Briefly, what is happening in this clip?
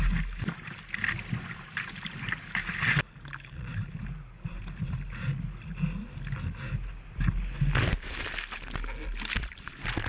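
Surf and splashing water close to the microphone as a surfer wades in and paddles a surfboard through breaking whitewater, with rushing, sloshing surges and heavy low rumble.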